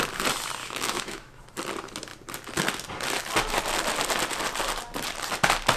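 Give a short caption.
Plastic zip-top freezer bags full of chopped green onions crinkling as they are handled and pressed flat.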